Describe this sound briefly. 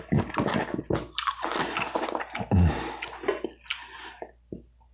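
Close-miked chewing and crunching of a mouthful of raw salad (romaine, spinach, carrots, peppers, almonds) in ranch dressing: dense, irregular wet crunches.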